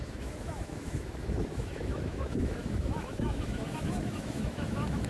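Wind buffeting a phone microphone, an uneven low rumble, with faint distant voices of players calling on the pitch.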